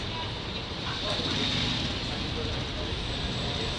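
City street noise: a steady traffic hum with voices in the background, and one sharp knock just at the start.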